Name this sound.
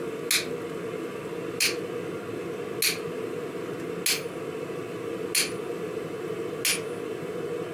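hammer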